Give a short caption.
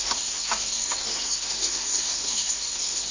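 Tempe frying in hot oil in a wok: a steady sizzle with scattered small pops and crackles.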